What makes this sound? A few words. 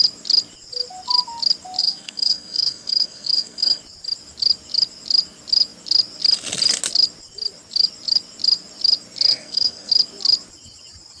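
cicada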